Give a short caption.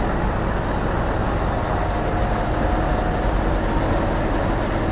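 Heavy diesel engine of construction machinery running steadily, a dense low rumble with faint whines that shift in pitch now and then.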